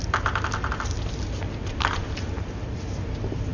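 Table tennis ball being bounced before a serve: a quick run of light ticks about half a second in and a single tick about two seconds in, over a low steady hum.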